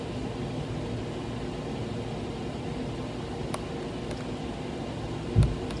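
Steady low room hum with a few faint clicks from buttons being pressed on a feeding pump's keypad as its dose setting is stepped down, and a soft low thump near the end.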